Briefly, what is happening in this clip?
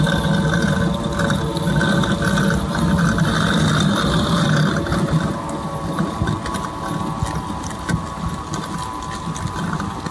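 Husqvarna Automower robotic lawnmower running on the lawn.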